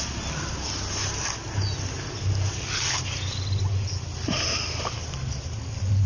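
Insects chirring in a steady high trill over a faint low rumble, with a few faint clicks.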